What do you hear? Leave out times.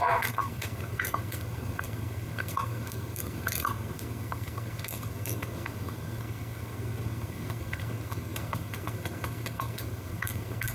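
Scattered soft clicks and taps of a clarinet's metal keys as fingers work over the keywork of one joint, coming in loose clusters, over a faint steady low hum.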